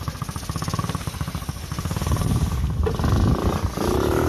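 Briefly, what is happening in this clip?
A 110cc pit bike engine, a four-stroke single-cylinder, is driving a mobility scooter toward the listener.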